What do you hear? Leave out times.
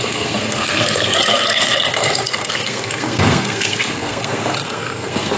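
Washed moong and masoor dal and its water being poured from a plastic bowl into a pot of mutton curry, the water running and splashing in.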